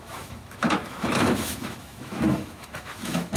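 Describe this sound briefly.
Heavy ash firewood rounds knocking and thudding against each other and the pickup's bed as they are shifted and lifted off the tailgate: a series of separate knocks.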